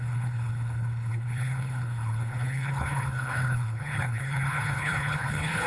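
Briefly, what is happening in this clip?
Rotax Max 125 cc two-stroke single-cylinder kart engine, heard from on board the kart, holding steady high revs along a straight.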